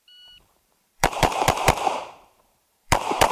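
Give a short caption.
Semi-automatic pistol fired in rapid strings of two to five shots, with short breaks between strings. After a few shots hit steel targets ring briefly.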